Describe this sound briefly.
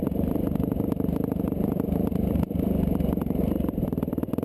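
Dirt bike engine running steadily under way at cruising speed.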